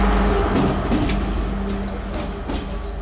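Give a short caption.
Sri Lanka Railways diesel power set passing close at speed, its coach wheels clicking in a steady rhythm over the rail joints.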